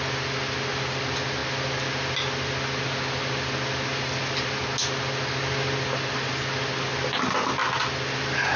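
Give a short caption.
Hand tools clicking and clattering against metal parts under a motorcycle.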